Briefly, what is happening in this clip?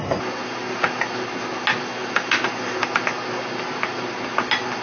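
Metal spoon stirring dry chilli flakes, shrimp paste and ground dried shrimp in a bowl.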